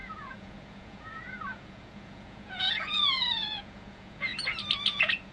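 European starling singing: two soft down-slurred whistles, then a loud, drawn-out, wavering meow-like call about three seconds in, followed by a rapid burst of clicking, chattering notes. Starlings are mimics, and the meow-like call is typical of a starling copying a cat.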